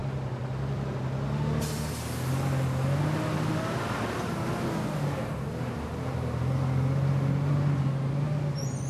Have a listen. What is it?
Sound effects > Vehicles
Camion recolector de basura en la noche, grabado en barrio arguello. Use MKH416 y SoundDevices mixpre3 ----------------------------------------------------------------------------------------------------------------------- Garbage truck at night, passing through the Argüello neighborhood (cordoba, argentina). I used the MKH416 and SoundDevices Mixpre3.